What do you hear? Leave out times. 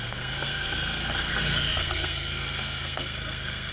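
Polaris Sportsman ATV engine running at low revs as the quad crawls up a steep slickrock ledge.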